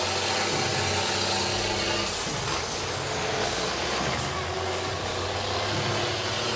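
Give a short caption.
Several school bus engines revving and running hard, rising and falling in pitch as the buses drive and ram one another.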